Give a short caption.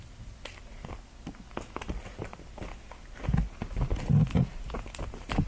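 Scuffling and light tapping as a cat and a child's hands play-fight on a fabric couch arm.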